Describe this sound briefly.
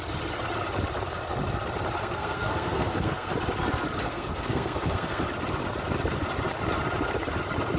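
Engine of a moving road vehicle running steadily, heard from on board, with wind and road noise.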